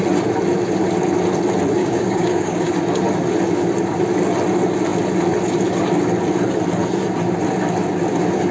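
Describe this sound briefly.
An old meat mincer machine running steadily, a continuous mechanical rumble and hum as meat is ground through its plate.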